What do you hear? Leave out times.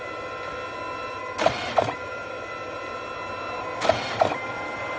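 DNP dye-sublimation photo printer printing a photo.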